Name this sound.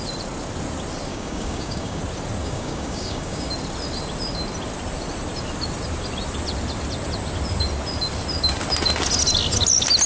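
bird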